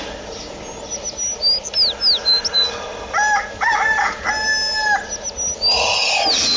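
A rooster crows once: a few short notes, then one long held note. Small birds chirp in high, quick falling calls before and after it. About six seconds in, a short, louder noisy sound comes over the chirps.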